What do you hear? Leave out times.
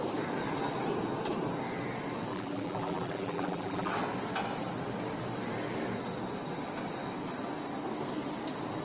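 Siemens Combino NF8 tram running on rails.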